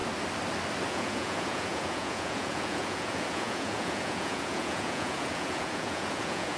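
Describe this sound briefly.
Whitewater of a stream cascading and rushing over rocks, a steady, unbroken rush of water.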